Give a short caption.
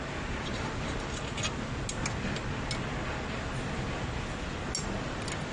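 Small metallic clicks and ticks of a steel circlip being handled and fitted over a pin on a steel chain-link plate.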